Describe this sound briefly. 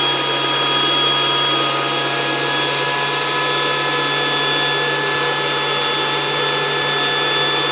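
Battery-powered hose-suction motor of a Casdon toy Dyson DC14 vacuum cleaner running while it sucks up polystyrene balls.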